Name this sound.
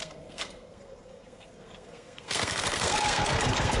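gun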